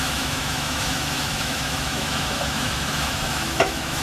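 Steady hiss and hum of a pan of cabbage and smoked fish cooking while it is stirred with a wooden spoon. Near the end the spoon knocks once against the pan.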